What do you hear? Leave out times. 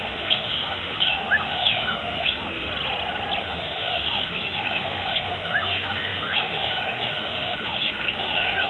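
Bush ambience of many small birds chirping.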